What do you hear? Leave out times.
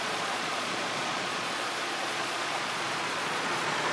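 Steady rush of turbulent river water over a low boulder dam.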